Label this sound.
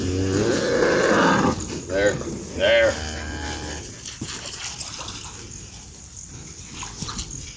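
cattle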